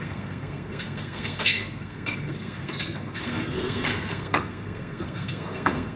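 Scattered clinks and taps of dishes, glasses and cutlery over a low, steady room background, ending in a louder, ringing clink.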